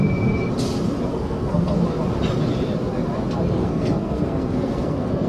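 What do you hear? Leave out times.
Metro train and station ambience: a steady, loud rumble of a train on rails with indistinct voices of people on the platform.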